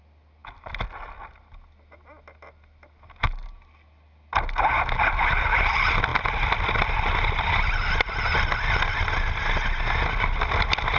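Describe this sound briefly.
Traxxas Bandit RC buggy with a brushless motor driving over dirt, heard from on board.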